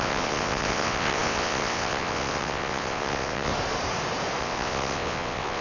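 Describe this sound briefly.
Ocean surf breaking and washing steadily, with wind buffeting the microphone.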